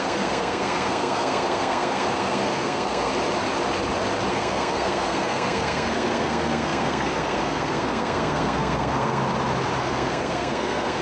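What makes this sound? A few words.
flowing water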